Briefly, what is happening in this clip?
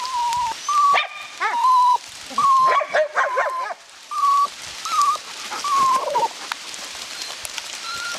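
Dogs whining and whimpering in short, high-pitched cries, some gliding up or down, repeated again and again over a steady background hiss.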